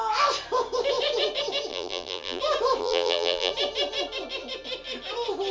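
A puppet character's high, voiced laughter: a long run of quick, repeated "ha-ha" syllables, after a falling note at the start.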